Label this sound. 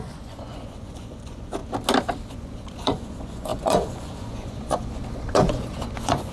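metal parts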